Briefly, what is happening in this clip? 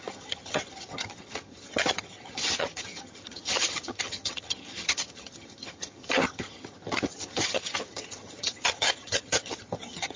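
Bass effects pedals being handled and set down on a pedalboard: scattered sharp clacks and knocks at irregular intervals.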